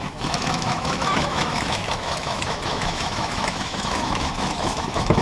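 Airsoft guns firing, a steady mechanical rattle of rapid clicks from electric rifles.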